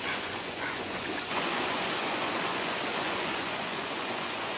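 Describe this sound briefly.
Heavy monsoon rain pouring down in a dense, even hiss.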